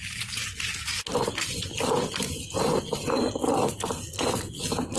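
Stone roller of a traditional grinding stone (ammi) rolled back and forth over a coarse, wet chutney paste: rough scraping and crunching strokes. From about a second in the strokes come louder, at about two a second.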